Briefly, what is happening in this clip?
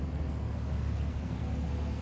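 Steady low drone of a car ferry's engines under way, with a rushing wind noise over the microphone on the open deck.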